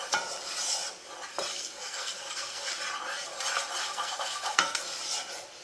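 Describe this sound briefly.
A wooden spoon stirring and scraping a bubbling butter-and-sugar syrup round a saucepan, with the mixture sizzling as it cooks toward caramel.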